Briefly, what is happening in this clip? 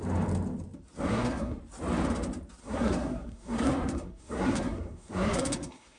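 Foot-pumped clay pot bellows puffing air through a clay tuyere into a charcoal fire.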